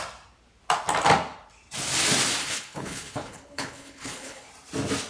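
Handling noises from vacuum-cleaner parts and packaging: a few sharp knocks and clatters of hard plastic, and a rustling hiss about one and a half seconds in, followed by more light clicks.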